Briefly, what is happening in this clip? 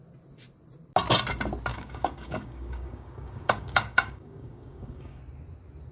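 Stainless-steel mixing bowl and pot clattering on a gas stove: a few light clicks.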